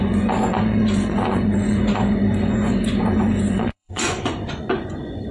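Corn roti crackling with faint irregular ticks as it roasts directly over a gas burner flame, over a low steady hum. The sound cuts off abruptly about four seconds in, and a single sharp click follows.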